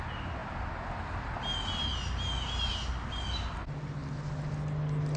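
A songbird calls several times in short chirping phrases over a steady background rush. About four seconds in, a steady low hum begins.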